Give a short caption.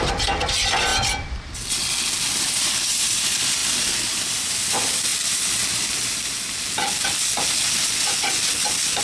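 Oil and onions frying on a very hot flattop griddle.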